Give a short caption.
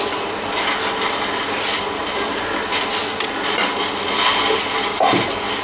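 Strawberry purée boiling in a nonstick frying pan, a steady bubbling sizzle.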